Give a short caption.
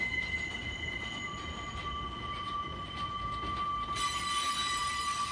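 Steel wheels of R143 subway cars squealing on a curve of elevated track: several steady high-pitched squeal tones over the low rumble of the train.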